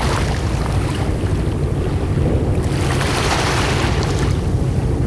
龍門村, Huxi Township - At the beach
At the beach, Sound of the waves
Zoom H2n MS +XY
21 October, 10:28